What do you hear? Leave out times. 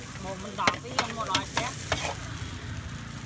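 Food sizzling as it fries in a pan, while a utensil stirs it and clacks against the pan in quick runs of sharp clicks.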